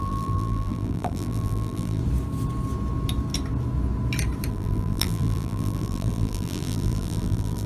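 A handful of light, scattered clinks and taps of laboratory glassware (a glass graduated cylinder and test tubes in a plastic rack) as dilute hydrochloric acid is measured and poured, over a steady low room hum with a faint steady high tone.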